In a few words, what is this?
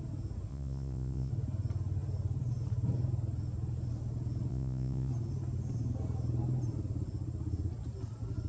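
rumble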